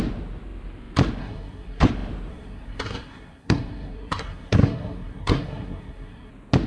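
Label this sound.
fireworks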